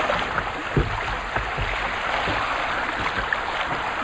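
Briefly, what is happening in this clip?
River water rushing and splashing around a plastic kayak's bow as it drifts through a shallow riffle.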